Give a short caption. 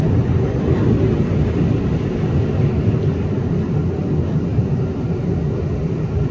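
A car driving on a wet street, heard from inside the cabin: a steady low rumble of tyres and engine.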